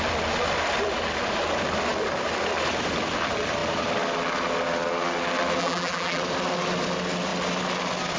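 UH-60 Black Hawk helicopter's rotors and twin turbine engines running loud and steady. From about halfway, a pitched drone comes through as the helicopter lifts off and flies by.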